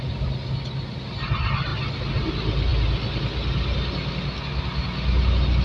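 Truck's diesel engine running steadily while driving, heard from inside the cab with low road rumble; a brief hiss sounds about one and a half seconds in.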